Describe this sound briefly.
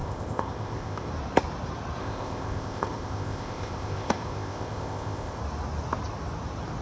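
Tennis rally.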